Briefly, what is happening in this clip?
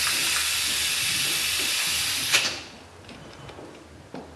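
A person blowing a long, steady breath into a handheld breathalyzer's mouthpiece, giving a strong airy hiss for a breath-alcohol test.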